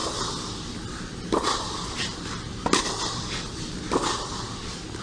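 Tennis rally on a clay court: sharp pops of a Wilson Ultra 100 v4.0 racquet strung with Luxilon ALU Power and the partner's racquet striking the ball, with the ball bouncing on the clay in between, a pop about every second and a half, five in all. A steady background noise runs underneath.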